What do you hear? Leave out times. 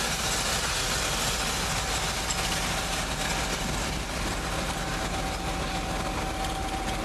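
Two-section 2M62 diesel locomotive running light, its two-stroke diesel engines rumbling as it approaches and draws level, growing steadily louder.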